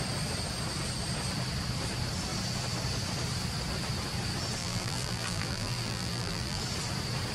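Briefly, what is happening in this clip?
Steady high-pitched drone of an insect chorus, with a few faint clicks.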